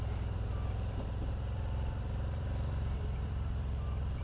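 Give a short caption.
Harley-Davidson Road Glide's V-twin running through Rinehart true-dual exhaust while riding.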